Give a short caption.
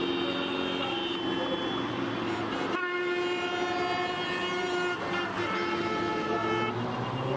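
Car engines revving, their pitch gliding up and down.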